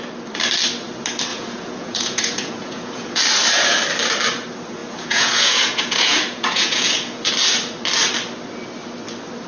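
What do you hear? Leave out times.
Athletic tape being pulled off the roll, torn and laid onto a bare foot's arch: a series of short ripping and crackling noises.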